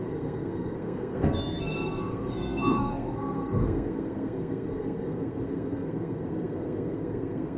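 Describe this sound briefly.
Interior running noise of a Hitachi-built Disney Resort Line Series 10 (Type-X) straddle-beam monorail car on its rubber tyres: a steady low rumble.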